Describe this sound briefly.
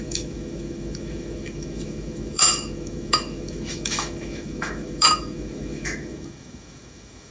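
Metal spoon clinking against ceramic bowls while serving out stir-fried pepper strips: a few sharp, ringing clinks with soft scraping between them.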